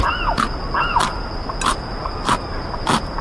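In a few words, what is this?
birds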